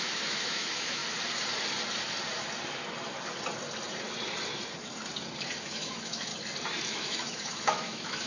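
Water pouring in a steady stream from a glass pitcher into a stainless steel stockpot of chicken carcasses and vegetables, with a light knock just after the start and another about seven and a half seconds in.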